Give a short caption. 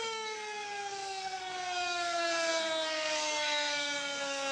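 Sentry 10V outdoor warning siren sounding a wail on test.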